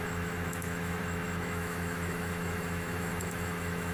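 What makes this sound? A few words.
hum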